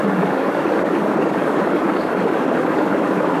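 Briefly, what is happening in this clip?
Steady rush of water at a hydraulic ram pump being primed by hand, water spilling from its waste valve into the stream.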